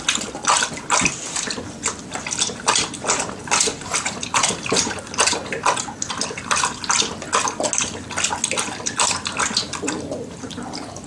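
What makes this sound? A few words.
dog drinking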